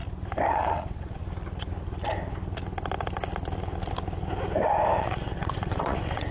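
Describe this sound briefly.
Clicks and taps of a metal hand tool and hands working on a landed black sea bream on a boat deck, over a steady low hum. Three short, louder sounds stand out.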